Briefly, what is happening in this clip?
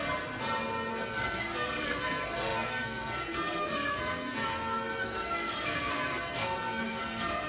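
A ring of eight church bells, mostly cast by John Taylor & Co. with two Whitechapel trebles, rung full circle by hand from the ringing room below. The bells strike one after another in steady, evenly spaced falling sequences that repeat over and over, each stroke ringing on into the next.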